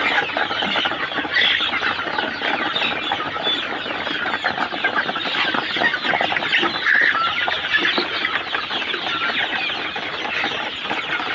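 A large flock of young Sonali chickens clucking and chattering steadily, with many small clicks and taps mixed through it.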